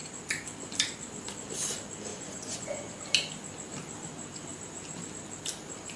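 Fingers mixing and scraping rice on a stainless steel plate, with a few short sharp clicks against the metal and soft chewing, over a steady high-pitched insect trill.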